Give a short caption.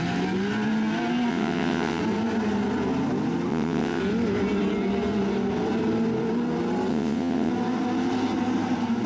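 Several autocross race car engines running hard on a dirt track.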